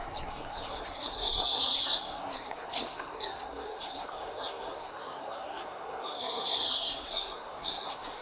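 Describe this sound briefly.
Outdoor nature ambience: birds calling and chirping over a light breeze.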